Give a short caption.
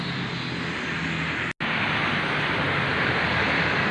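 A steady mechanical drone like an engine or motor running.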